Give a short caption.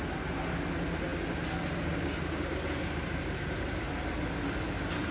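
Steady low mechanical hum of a running engine or machine, with no clear pauses or impacts.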